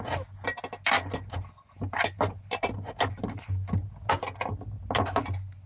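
Steel wrenches clinking and tapping against a nut, bolt and the steel frame of a lawn mower lift jack while a bolt is tightened: irregular sharp metallic clinks.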